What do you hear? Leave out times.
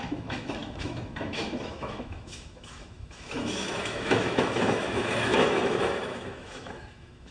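Clattering and rolling of a steel scissor lift cart and a push mower on a concrete floor as the cart is lowered, the mower taken off and the cart wheeled away.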